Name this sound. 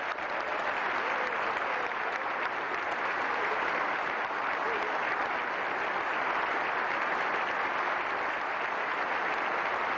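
applause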